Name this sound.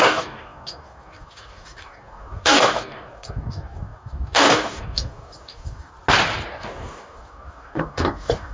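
pistol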